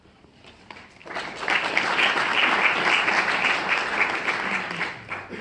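An audience in a lecture room applauding, starting about half a second in, holding steady, then dying away near the end.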